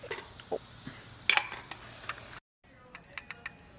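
A metal fork clinking and tapping against a plate a few times while cantaloupe is eaten, with one louder clink about one and a half seconds in. The sound drops out briefly about two and a half seconds in, and faint clicks follow.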